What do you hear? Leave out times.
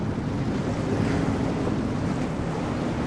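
Powerboats running at speed through an inlet: a steady rush of churning wake water and wind on the microphone.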